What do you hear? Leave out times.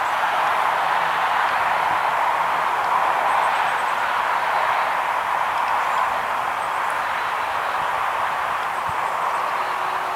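Steady background noise with no rocket motor or engine sound, and a few faint, short high chirps scattered through it.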